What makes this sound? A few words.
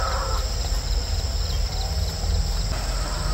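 rooster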